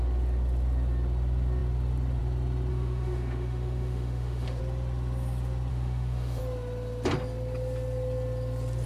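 Skid-steer loader's engine running steadily under load as it raises and tips its bucket, with a steady whine joining the engine about halfway through and one sharp clank about three-quarters of the way in.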